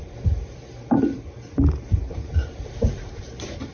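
Low thumps and knocks of someone moving about a small room, with two loud thumps about a second and two seconds in and a few softer ones after.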